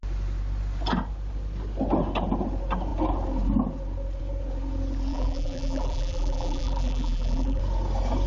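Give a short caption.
JCB 3DX backhoe loader's diesel engine running steadily under load with a hydraulic whine, while its bucket scrapes into a pile of soil and stones, with repeated clattering and knocking of rocks.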